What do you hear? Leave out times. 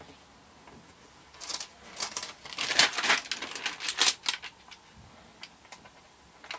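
Pages of a stamp album being turned by hand: stiff album leaves and their thin translucent interleaving sheets rustling and clicking.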